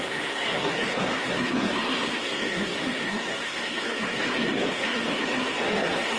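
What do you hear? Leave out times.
O gauge model locomotives running on the track: a steady rumble of wheels on the rails, with the hum of the electric motors and a faint high whine.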